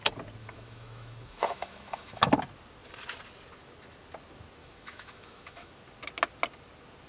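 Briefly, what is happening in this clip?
Scattered clicks, taps and knocks from a hand handling things at a car's centre console.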